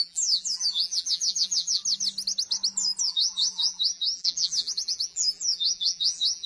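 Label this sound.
white-eye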